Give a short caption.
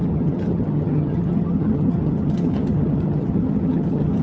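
Steady low roar of a jet airliner's cabin in cruise flight, with a faint constant hum. Occasional light clicks of plastic cutlery on a meal tray sound over it.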